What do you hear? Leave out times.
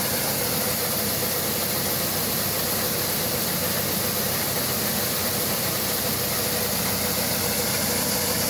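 Tractor-driven maize sheller running steadily while shelling corn cobs, a continuous machine noise with a steady hum and a high hiss as kernels pour out of the chute.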